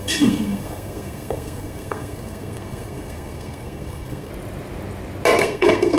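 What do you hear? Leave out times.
Metal kitchen utensils and cookware clinking and clattering.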